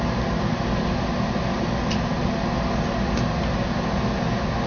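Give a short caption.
Steady low hum with a faint hiss, the background noise of a small room.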